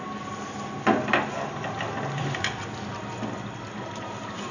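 Beef stew simmering and sizzling in a metal pot on a gas stove, a steady hiss, with a couple of sharp clinks of a utensil against the pot about half a second in.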